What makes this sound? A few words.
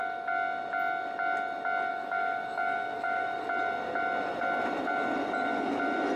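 crossing bell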